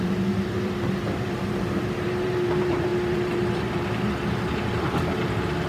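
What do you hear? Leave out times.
Block mill's large circular saw blade and its drive running free with a steady hum, the blade not yet in the wood.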